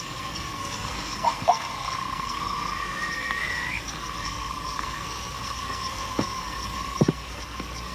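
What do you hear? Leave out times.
Night chorus of frogs and insects.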